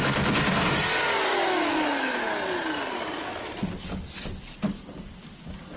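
Portland 14-inch corded electric chainsaw cutting into a log. About half a second in, the trigger is released and the motor winds down with a falling whine that fades over a couple of seconds. Several sharp knocks follow as the logs are handled.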